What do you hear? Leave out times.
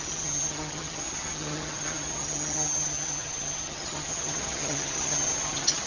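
Insects: a steady high-pitched trill with brief breaks, over a low buzz that comes and goes in short stretches.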